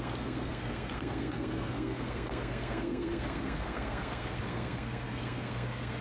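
Small goats crunching treats taken from a hand, heard as scattered sharp clicks. Soft low calls come several times in the first half, over a steady low hum.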